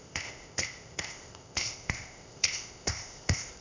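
A man snapping his fingers about eight times in an uneven, swung rhythm, roughly two snaps a second.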